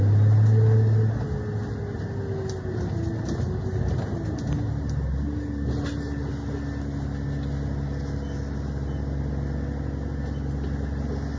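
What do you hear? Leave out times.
Double-decker bus's diesel engine heard from inside the bus, its pitch rising and falling through gear changes as it drives, with light rattles.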